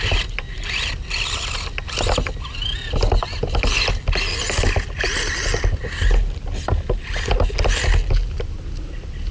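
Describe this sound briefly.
Losi Micro 1:24 rock crawler crawling over rocks and gravel: its small electric drive whirs while its tyres and chassis clatter on the stones in irregular clicks and knocks.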